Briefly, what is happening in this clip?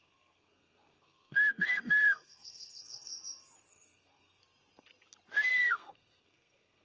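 Roe deer buck barking: short, loud, harsh barks, each with a falling whistle-like tone. They come one at a time.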